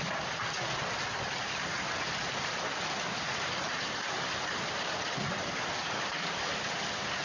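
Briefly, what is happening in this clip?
Hailstorm with heavy rain: a dense, steady hiss of rain and hail falling on a swimming pool and the yard, with many sharp ticks of hailstones striking throughout.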